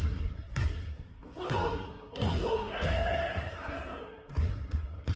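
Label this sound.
basketball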